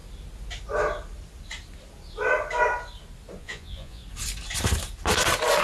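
Mostly quiet, with three faint short pitched calls in the background in the first half. Near the end comes the crinkle and rustle of a thin plastic bag being handled.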